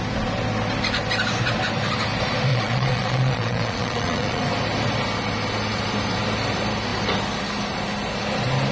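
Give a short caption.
Diesel engines of a Hitachi hydraulic excavator and a Mitsubishi Colt Diesel dump truck running steadily while the excavator digs, with a few short sharp knocks from the digging.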